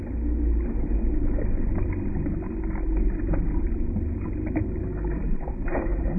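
Light water splashing and sloshing from children kicking in a swimming pool, over a steady low rumble of wind on the microphone, with a few small splashes standing out.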